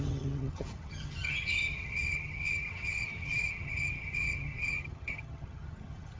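Low rumbling handling noise as the phone camera is moved, then a high-pitched chirp repeated about twice a second for several seconds.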